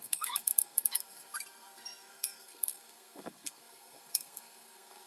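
A metal spoon clinks and scrapes against a ceramic plate as mango pieces are scooped out. The light clinks come thickest in the first couple of seconds and grow sparser, with a duller knock about midway.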